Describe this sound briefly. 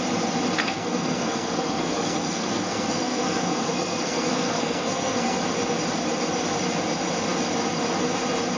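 Homemade forced-air propane forge burner running, a weed-torch nozzle feeding a 1.5-inch pipe with its air blown in by a handheld hair dryer: a loud, steady rush of the dryer's fan and the burning gas.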